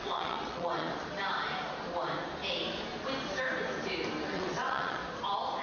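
People's voices talking in a busy airport terminal concourse, steady throughout.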